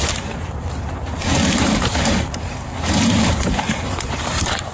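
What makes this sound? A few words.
inspection camera cable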